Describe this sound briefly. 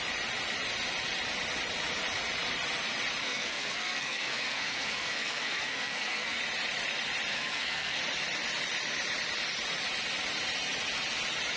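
Homemade band sawmill running with a steady, noisy whine while sawing a mahogany log.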